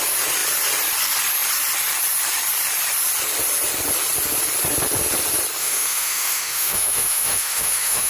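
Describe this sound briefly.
Angle grinder with an abrasive disc grinding and cleaning the steel of an axe head: a steady harsh hiss of disc on metal over the grinder's high whine.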